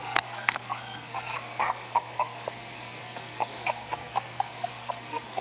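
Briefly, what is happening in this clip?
Newborn English Bulldog puppy whimpering in short, high squeaks.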